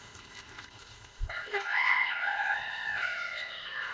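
A rooster crowing once: a single long call starting about one and a half seconds in and lasting nearly three seconds, holding steady pitches in steps before falling off at the end.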